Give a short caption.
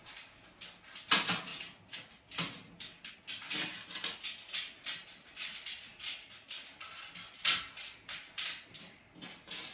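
Irregular clicks, scrapes and knocks of a black metal trolley frame being handled while a pole is worked into place.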